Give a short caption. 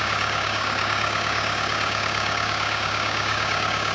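Ford 5000 tractor engine idling steadily.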